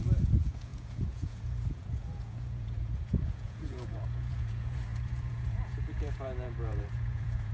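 Intermittent voices, short phrases and vocal sounds, over a steady low rumble.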